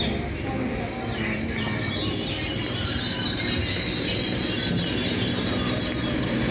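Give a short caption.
Small birds chirping, many short, quick calls that sweep up and down in pitch, over a steady low background rumble.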